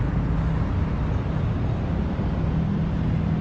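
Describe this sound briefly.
Road traffic on a city street: a steady low rumble of passing cars and other vehicles, with a few vehicles briefly rising and fading as they pass.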